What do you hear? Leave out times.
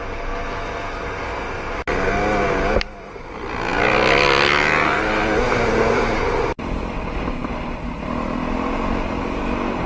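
Dirt bike engine heard from the rider's own helmet camera, revving up and dropping back as it accelerates and shifts, with wind noise over the microphone.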